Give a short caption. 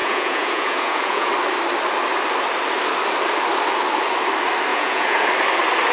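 A train running on nearby rails.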